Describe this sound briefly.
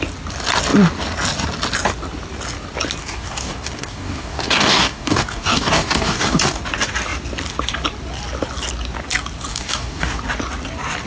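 A person chewing and biting fast food such as french fries close to the microphone, with scattered short crunches and mouth clicks.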